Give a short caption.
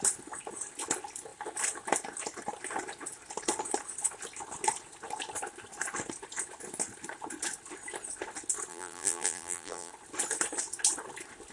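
Rain falling.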